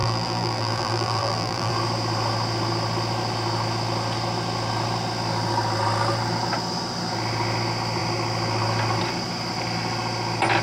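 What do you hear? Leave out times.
Diesel engine of a JCB 3DX backhoe loader running steadily under load while the backhoe arm digs soil.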